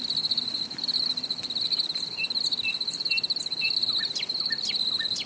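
Crickets chirping in a steady, fast-pulsing trill, an evening outdoor ambience. A few short, higher chirps come in about halfway through, and brief falling chirps follow near the end.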